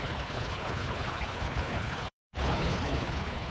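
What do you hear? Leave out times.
Steady rush of running water, an even hiss with no pitch.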